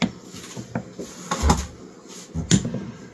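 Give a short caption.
Steel gears of a BMW S1000RR motorcycle gearbox, out of its case, clicking and clacking as they are turned and slid along their shafts by hand. The clicks come irregularly.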